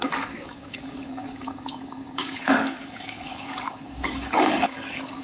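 A metal ladle stirring chicken pieces through yogurt and masala in a pressure cooker: wet squelching and sloshing, with a few scrapes and knocks against the pot near two and a half and four and a half seconds in. A steady low hum runs underneath.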